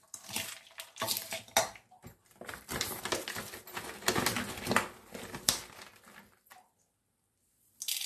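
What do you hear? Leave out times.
Puffed rice with chopped vegetables being stirred and tossed in a stainless steel bowl: steady dry rustling, with a steel spoon clinking and scraping against the bowl.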